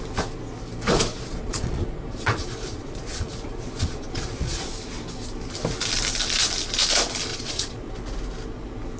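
Plastic trading-card pack wrappers being torn open and crinkled, with cards handled against each other. There are sharp crackles about a second in, and a longer burst of crinkling around five and a half to seven and a half seconds in.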